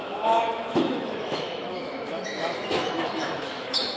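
Busy table tennis hall: a few sharp clicks of celluloid balls striking bats and tables at the surrounding tables, over a steady murmur of people talking.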